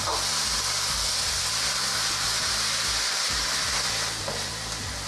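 Raw ground beef frying in hot oil with chopped onions in a nonstick pan: a steady sizzling hiss as a plastic spatula breaks up and stirs the meat, easing slightly near the end.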